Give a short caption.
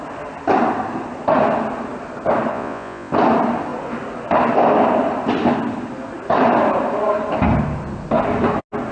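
Padel rally.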